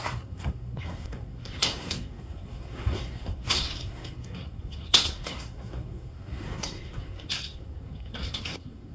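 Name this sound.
cat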